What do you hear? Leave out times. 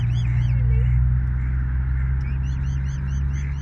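Birds calling on a pond.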